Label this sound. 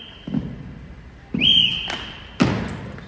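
marching footsteps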